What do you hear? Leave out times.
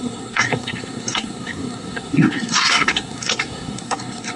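Scattered light clicks and taps of a plastic tub of basing material and miniature bases being handled on a desk.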